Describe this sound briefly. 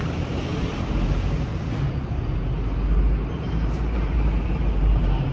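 Steady road-traffic rumble with a heavy engine drone underneath.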